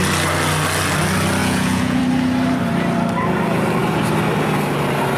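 Enduro stock car engines running around the track, a loud, steady drone with several engine pitches over a noisy haze.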